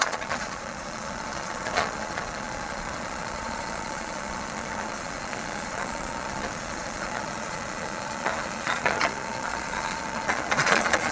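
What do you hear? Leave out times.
Mahindra EarthMaster VX backhoe loader's diesel engine running steadily while the backhoe digs.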